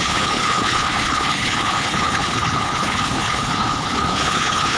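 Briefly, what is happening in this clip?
Band saw running steadily while cutting wood, a constant machine noise with a high steady whine from the blade.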